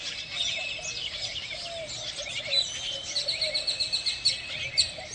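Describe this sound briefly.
Morning chorus of several wild songbirds: overlapping chirps, rapid trills and whistled calls, with a lower, wavering call running beneath much of it.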